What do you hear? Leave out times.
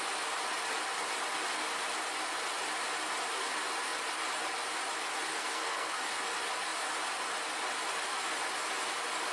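Milling machine resurfacing a Peugeot-Citroën 2.0 HDi cylinder head, its face-milling cutter spinning across the deck: a loud, steady machining noise with a thin high whine.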